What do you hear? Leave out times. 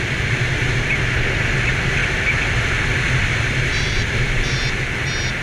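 Steady wind rush from airflow over the microphone in paraglider flight.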